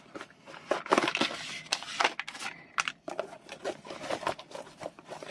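Diamond painting kit box being opened and its wrapped contents handled: irregular rustling and crinkling of paper and plastic packaging, with light knocks and clicks.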